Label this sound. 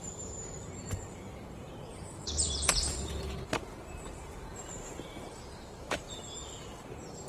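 knife chopping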